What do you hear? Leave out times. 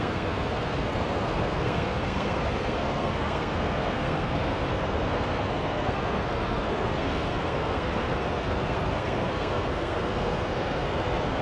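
Steady roar of water pouring through a dam's spillway.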